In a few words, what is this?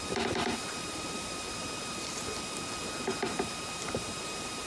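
banana peel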